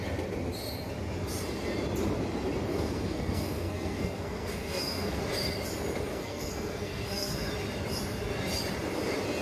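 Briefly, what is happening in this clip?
Freight train of double-stack container cars and trailer-carrying flatcars rolling past at steady speed. Steel wheels rumble on the rails, with frequent sharp high-pitched clicks and squeals from the wheels and running gear.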